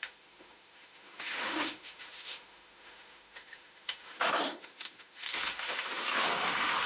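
Masking tape being peeled off and paper and foil masking crinkled and crumpled as it is stripped away, in irregular crackling bursts, the longest and densest near the end.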